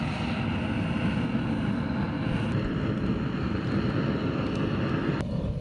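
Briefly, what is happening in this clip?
A handheld gas torch on a canister burns with a steady rush of flame, starting abruptly. It is held against stacked firewood to light a wood fire.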